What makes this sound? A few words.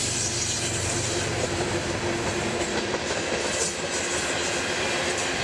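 freight train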